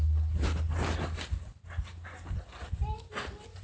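Wind rumble and handling noise on a phone microphone as it is carried, with scattered knocks and rubs. About three seconds in comes a short high-pitched whine.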